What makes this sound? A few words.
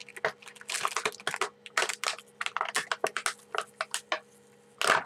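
plastic wrapper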